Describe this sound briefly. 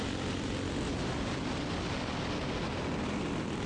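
Crate-class racing kart engine running hard at racing speed, heard from on board, its pitch wavering a little up and down through the turns of the dirt oval.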